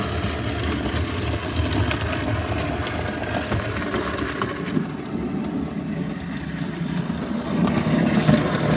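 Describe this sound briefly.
00 gauge model train running along the track: mechanical running noise from its small electric motor and wheels. It starts suddenly and goes on at a fairly steady level, dipping and swelling a little.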